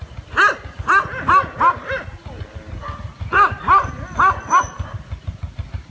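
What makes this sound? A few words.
dog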